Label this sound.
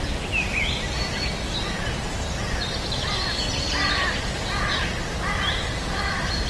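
bird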